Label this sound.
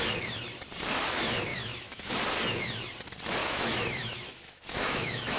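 dragster engine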